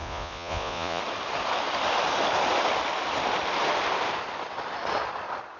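Sea wave breaking and washing up a shingle beach, swelling and then fading away over several seconds. A single sharp click near the end.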